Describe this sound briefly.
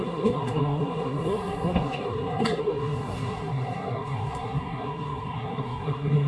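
Osaka Metro 66 series commuter train heard from inside the car while running: a steady rumble of wheels on rail with several held tones from the traction equipment, and a few sharp clicks from the track.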